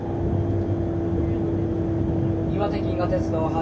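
Cabin running noise of an E3-series Akita Shinkansen Komachi train under way: a steady low rumble with a constant droning hum. A station announcement voice comes back in near the end.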